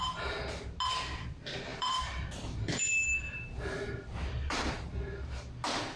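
Sneakers landing on a tile floor with each plié squat hop, about once a second; the first few landings carry a brief ping.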